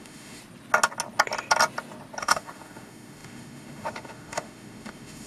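Small galvanized metal latch on a wooden door being worked by hand, making a run of sharp metallic clicks and rattles about a second in and a few more clinks near the four-second mark.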